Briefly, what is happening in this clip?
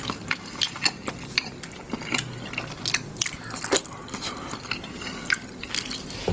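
Close-up wet eating sounds: biting into and chewing sauce-coated fried chicken, with lip smacks and many small clicks.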